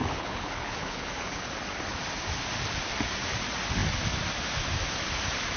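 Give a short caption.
Steady rushing of river water flowing below a stone-walled channel.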